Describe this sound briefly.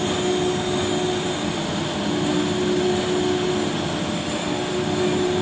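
Four-spindle CNC router with air-cooled spindles machining a board, with its dust extraction running: a steady high whine over rushing air noise.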